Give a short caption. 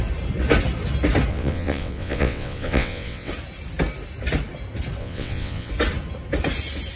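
Passenger train hauled by steam locomotive Pere Marquette 1225 rolling by: a steady low rumble with a dense run of steel wheel clicks and knocks over the rail joints. Brief high wheel squeals come through several times.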